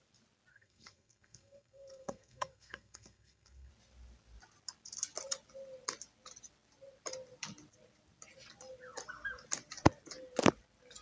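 Turkeys pecking at sprouted wheat grass in a plastic crate: irregular sharp clicks of beaks striking and tearing the shoots, with two louder clicks about nine and a half seconds in.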